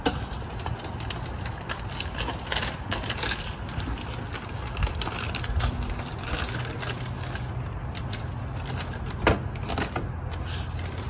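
Thin plastic sheeting crinkling and rustling in the hands as it is wrapped around a metal bar, with irregular crackles throughout and one sharper crackle about nine and a half seconds in.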